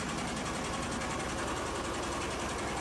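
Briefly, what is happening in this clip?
Fishing boat's engine running steadily, with a fast, even chugging.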